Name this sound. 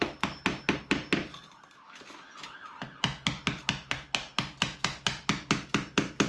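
hammer and chisel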